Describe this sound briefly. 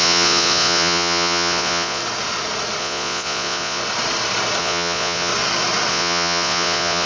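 ProtoTrak TRM CNC bed mill's spindle running steadily with a drill bit in the drill chuck, drilling a bolt-hole pattern into an aluminium block.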